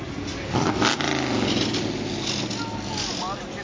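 Engine of a lowered classic American sedan running as the car rolls slowly past, with a sharp knock about a second in.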